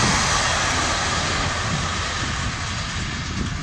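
Diesel-hauled passenger train moving away, the locomotive's engine and the running noise of the coaches fading steadily.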